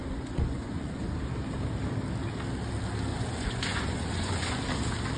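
Steady rain falling on a wet asphalt car park, an even hiss over a low rumble, with a single short knock about half a second in.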